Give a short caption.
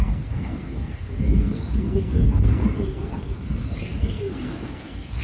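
Outdoor ambience: a steady high insect drone, with an uneven low rumble and a few faint, short chirps.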